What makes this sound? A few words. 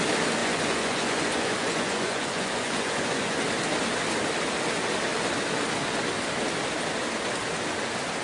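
rain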